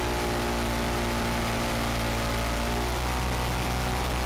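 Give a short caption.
Clipped-wing Cub's engine and propeller running loud at close range, with a steady rush of wind over the microphone on the landing gear.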